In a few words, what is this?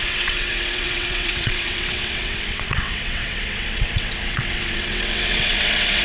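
skid steer engine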